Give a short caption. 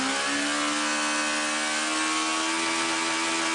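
Kawasaki Versys 650 parallel-twin engine idling.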